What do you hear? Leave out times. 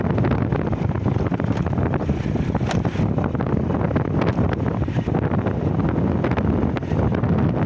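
Wind buffeting the microphone of a moving vehicle: a loud, steady, fluttering low rumble.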